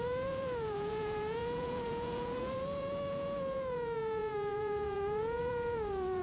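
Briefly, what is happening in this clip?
FPV racing quadcopter's motors and propellers whining steadily, the pitch constantly swooping up and down as the throttle changes while it chases the karts.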